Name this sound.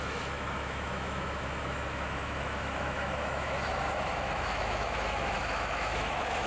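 truck engine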